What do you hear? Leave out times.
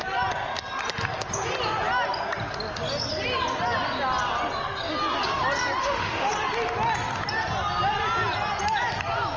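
Basketball bouncing on a hardwood gym floor during play, with many overlapping voices of players and onlookers calling out throughout.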